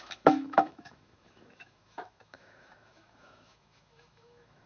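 Acacia firewood being chopped with a blade: two sharp chops close together about half a second in, then a fainter knock about two seconds in.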